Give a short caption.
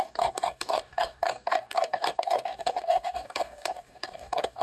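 Stir stick scraping rapidly around the inside of a plastic cup, pushing glitter-filled epoxy resin out into a silicone mould.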